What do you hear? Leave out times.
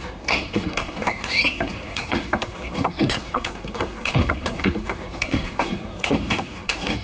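Long table tennis rally.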